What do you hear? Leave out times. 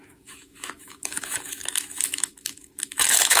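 Clear plastic bag crinkling and rustling as it is opened and a pack of grey paper envelopes is pulled out.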